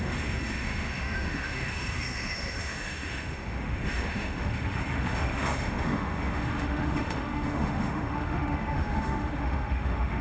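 Slow, heavily loaded coal train's steel-wheeled hopper cars rolling past with a continuous rumble. About halfway through, the trailing pusher locomotive, a GE AC44CW diesel-electric, passes and its engine joins the wheel noise.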